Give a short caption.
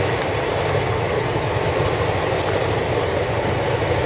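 Indian Railways passenger train rolling past, a steady rumble of coaches on the track.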